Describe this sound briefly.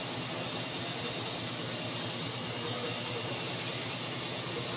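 Bandsaw running and resawing a hardwood block, its blade ripping a 5/8-inch strip off the side: a steady machine hum.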